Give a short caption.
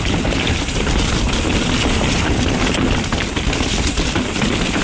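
Mountain bike descending a wet, muddy dirt trail, heard from a chest-mounted camera.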